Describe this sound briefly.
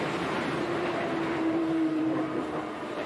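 Running noise heard inside a Hokuso 7800-series commuter train: a steady noise of wheels on rail and the car body.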